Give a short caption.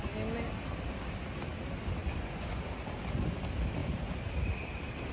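Wind rumbling on a phone microphone while walking, over steady traffic noise, with faint voices.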